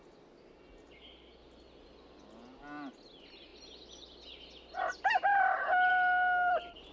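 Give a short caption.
Small birds chirping on and off over steady low background noise.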